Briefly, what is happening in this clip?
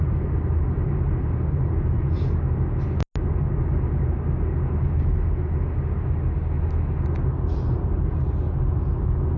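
Steady low rumble of a car's engine and tyres, heard from inside the cabin while cruising at speed.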